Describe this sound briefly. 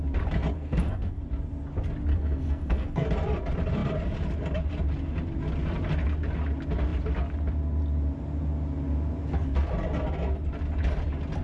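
Bobcat E45 mini excavator's diesel engine running steadily under hydraulic load, with the steel bucket scraping and knocking against rock in the trench again and again.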